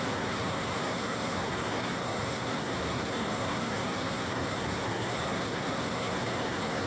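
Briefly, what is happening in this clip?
Creek water tumbling over small rock-ledge cascades, a steady loud rushing and splashing that does not let up.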